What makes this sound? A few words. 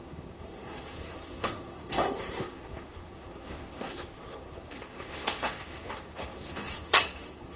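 metal frame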